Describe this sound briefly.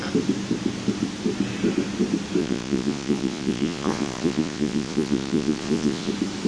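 Simulated fetal heartbeat played by an obstetric training mannequin: a rapid, regular, low-pitched pulsing beat. It is counted at about 120 beats a minute, a normal fetal heart rate.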